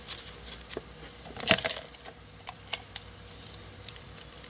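Folded paper slips rustling and crinkling as a hand rummages in a clear plastic jar, draws one out and unfolds it, with light clicks and taps; the loudest crackle comes about one and a half seconds in.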